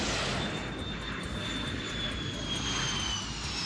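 B-52 bomber's jet engines: a steady rush with a high whine that slowly falls in pitch.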